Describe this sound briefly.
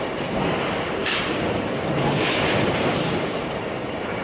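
Industrial machinery running with a steady mechanical noise, broken by four short bursts of hissing.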